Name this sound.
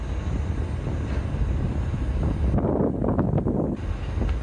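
heavy machinery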